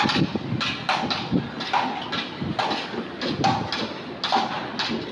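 Footsteps on the steel mesh grating walkway of a tower crane's jib, at a steady walking pace of a little more than one step a second.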